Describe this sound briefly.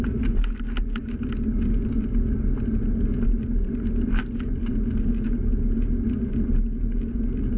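Scooter riding along a paved street: a steady low rumble of ride and wind noise, with frequent light rattling clicks.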